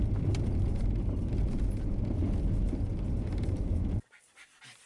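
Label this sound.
car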